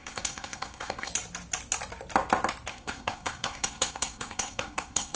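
Chopsticks whisking eggs and sugar in a stainless steel bowl by hand, a fast, steady clicking of the sticks against the metal at about seven strokes a second.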